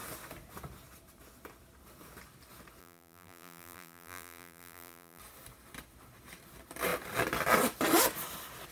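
A stuck jacket zipper being worked: faint rubbing and fiddling at the slider, then about three quick, loud zipping pulls near the end.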